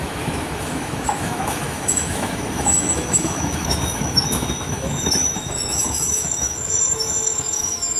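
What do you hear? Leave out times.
Class S9 diesel multiple unit running into the station.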